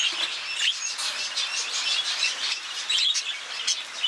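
Many budgerigars chirping and chattering continuously, a busy flock of overlapping short high calls.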